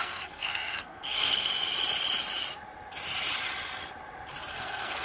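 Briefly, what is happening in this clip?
A hand-held turning tool cuts into a spinning wooden spindle on a lathe, making a harsh scraping hiss.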